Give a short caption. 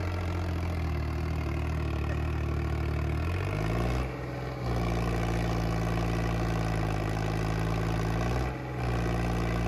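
Diesel tractor engines labouring under heavy load in a tug-of-war, with the Sonalika DI 35 and New Holland 3630 chained together and pulling against each other.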